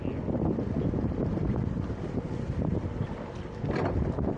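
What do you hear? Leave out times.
Wind buffeting the microphone on open sea, with water washing and splashing around small boats.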